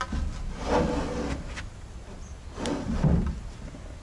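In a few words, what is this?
wood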